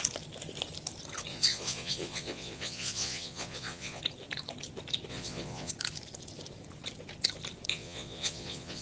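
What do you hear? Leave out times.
Close-up crunching and chewing of crispy KFC fried chicken breading, a dense run of sharp crackles with a few louder snaps. Played back at double speed, so the crunches come thick and fast.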